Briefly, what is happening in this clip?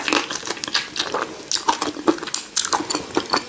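Close-miked crunching and chewing as a person bites and chews a raw, shell-on prawn. The shell and legs crack in many sharp, irregular crunches.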